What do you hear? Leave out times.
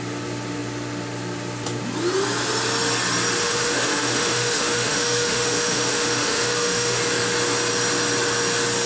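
A shop vacuum runs with a steady hum.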